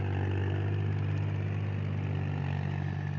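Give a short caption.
Kubota L4018 tractor's four-cylinder diesel engine running steadily under load, pulling a rotary tiller through wet paddy mud.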